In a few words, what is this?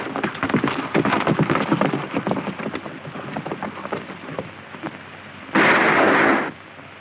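horses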